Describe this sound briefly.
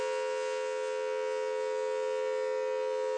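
Three-phase Federal Signal Thunderbolt dual-tone tornado siren sounding a steady tone at full speed, a loud held chord of two close pitches. Its loudness swells and fades slightly as the rotating horn turns toward and away.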